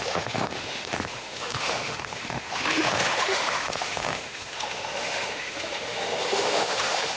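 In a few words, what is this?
waves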